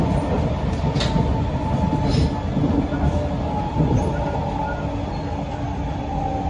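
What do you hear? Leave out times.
A C151B electric metro train heard from inside a passenger car while running: a steady rumble of wheels on rail.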